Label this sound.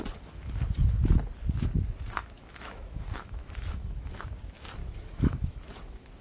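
footsteps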